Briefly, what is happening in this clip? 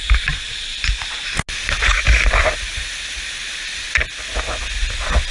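Waterfall and fast stream water rushing over rocks, a steady hiss.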